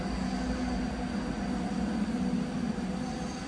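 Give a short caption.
Siemens P2000 electric light-rail train arriving at an underground station platform: a steady, echoing rumble that grows louder as the cars come alongside.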